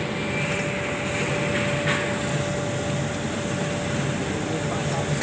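Two-head laser cutting machine running while it cuts furry fabric: a steady mechanical hum with a thin, steady whine, and a brief hiss about two seconds in and again near the end.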